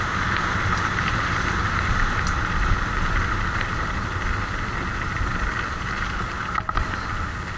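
Tyres rolling fast over a wet gravel and mud track, a steady rushing noise, with two sharp knocks about six and a half seconds in, the first the louder.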